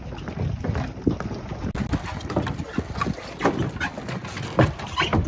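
Footsteps clunking on a floating boat dock and stepping onto a pontoon boat's deck, with knocks of carried fishing gear, growing busier from about two and a half seconds in, over a low rumble of wind on the microphone.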